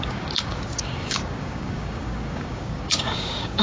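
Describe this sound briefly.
A few sharp clicks.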